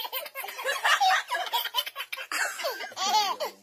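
A woman and a baby laughing, in repeated bursts; near the end come a few high laughs that rise and fall in pitch.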